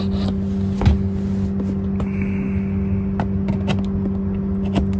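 A knife blade cutting along the taped seam of a cardboard laptop box: scattered clicks and knocks, the sharpest about a second in, and a short scratchy scrape about two seconds in, over a steady low hum.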